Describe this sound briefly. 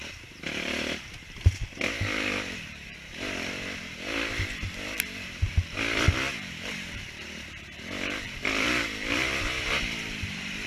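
Dirt bike engine revving up and down over and over as it is ridden hard through an enduro course, with thumps and clatter from the rough ground.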